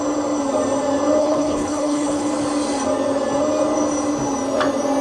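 Magom RC hydraulic excavator running: a steady hum from its hydraulic pump and Servonaut SMB sound-module engine sound, shifting slightly in pitch as the boom and bucket move. A brief falling chirp about four and a half seconds in.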